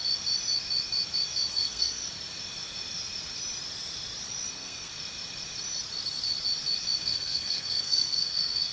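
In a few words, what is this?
cricket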